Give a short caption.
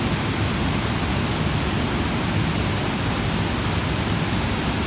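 Water cascading down the many terraced concrete steps of a large sunken fountain: a steady, even rush of falling water.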